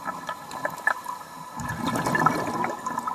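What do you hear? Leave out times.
Underwater scuba breathing through a demand regulator: a short hiss on each inhale.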